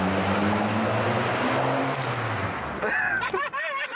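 Small Honda four-cylinder with its muffler removed (straight-piped), heard from inside the cabin, revving hard under full acceleration with a loud, raspy exhaust. About three seconds in the throttle lifts and the engine note drops away, and excited shouting follows.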